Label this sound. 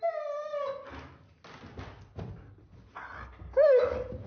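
dog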